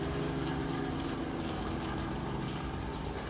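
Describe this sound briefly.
Small helicopter flying low overhead: a steady drone of engine and rotor.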